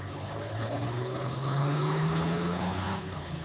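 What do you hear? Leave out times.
A motor vehicle engine running and accelerating.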